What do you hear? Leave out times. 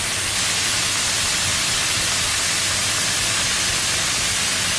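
Chopped vegetables searing in hot oil in a sauté pan: a loud, steady sizzle.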